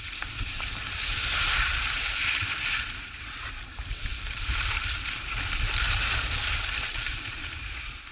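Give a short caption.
Skis scraping and hissing over packed snow on a downhill run, the hiss swelling and fading in long waves with the turns, over a steady rumble of wind on the microphone.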